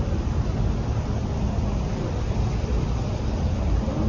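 Steady rushing noise of fountain jets splashing in a shallow pool, over outdoor background noise.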